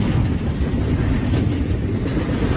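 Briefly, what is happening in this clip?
Double-stack intermodal freight train rolling past: a steady low rumble of steel wheels on rail, with irregular clicks and knocks as the cars' wheelsets run over the track.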